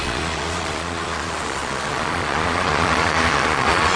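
A taxi driving up and passing close on a street, its engine and tyre noise growing louder through the last couple of seconds.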